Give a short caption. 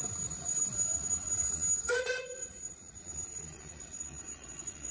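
Steam road roller passing.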